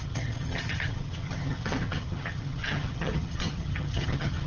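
Scattered clicks, taps and light knocks of equipment being handled and set up, over a steady low hum.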